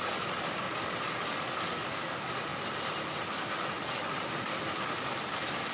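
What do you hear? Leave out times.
Heavy rain pouring steadily: a constant rushing hiss dotted with many fine pattering drops, during a thunderstorm with gusty wind.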